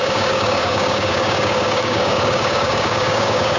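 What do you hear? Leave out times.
Yamaha YZ450F motocross bike's single-cylinder four-stroke engine idling steadily and loudly.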